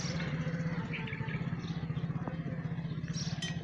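A motorcycle engine running at a steady low speed: a continuous low drone with a fast, even pulse.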